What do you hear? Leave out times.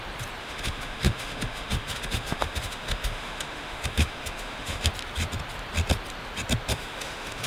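Knife blade shaving thin curls of wood off a stick resting on a wooden board, cutting feather-stick shavings for fire tinder: a quiet run of short, irregular scraping clicks.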